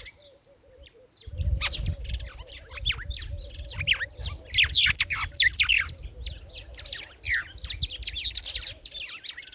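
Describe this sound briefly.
Small birds chirping and twittering in rapid, dense bursts, with a low rumble underneath.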